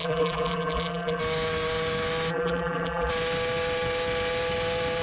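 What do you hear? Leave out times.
Tuned 60cc reed-valve two-stroke engine of a Jawa Babetta 207 moped with an aftermarket expansion-chamber exhaust, running at high revs under way.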